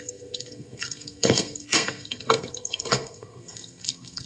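Metal spoon pressing and stirring canned beans in a plastic colander: wet squishing with several sharp clinks of the spoon against the colander, the loudest about two seconds in, as bean juice drains and drips into the bowl beneath.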